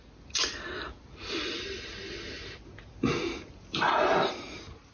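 A man drinking beer from a glass: soft sips and swallows, then a breathy exhale about four seconds in, after he lowers the glass.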